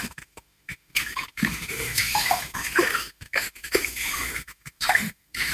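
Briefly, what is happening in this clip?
Kitchen sink sprayer spraying water over a small wet dog, rinsing the soap out of her coat. The water noise breaks off briefly again and again.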